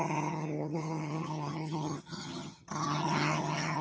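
A small dog growling in two long, steady stretches, with a short break a little past one and a half seconds in.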